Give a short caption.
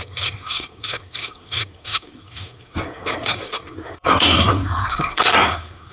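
A kitchen knife slicing a raw onion held in the hand: a rapid, even run of crisp cuts, with the slices dropping into a steel plate.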